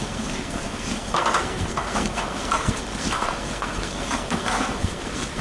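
Footsteps of a person walking on wet pavement: faint, irregular steps over a low background hiss.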